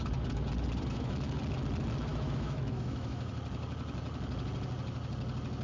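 A vehicle engine idling steadily, with an even, rapid firing pulse.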